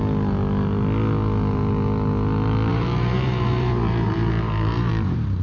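ATV engine under throttle while riding: the engine note rises at the start, holds with slight wavering, then drops to a lower pitch as the throttle is eased off about five seconds in.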